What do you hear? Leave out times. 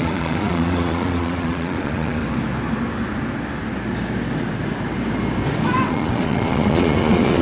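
Road traffic passing, including a Scania N270UD OmniCity double-decker bus driving by and pulling away.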